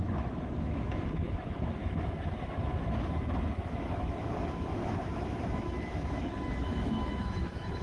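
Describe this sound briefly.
Streetcar rolling along its street track and passing close by, a steady rumble of wheels on rail with a few faint, steady high tones.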